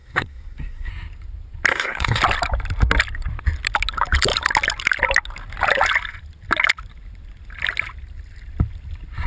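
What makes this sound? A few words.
water splashing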